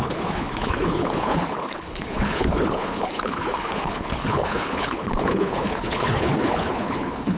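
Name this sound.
kayak paddle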